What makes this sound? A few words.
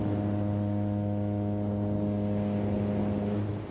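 foghorn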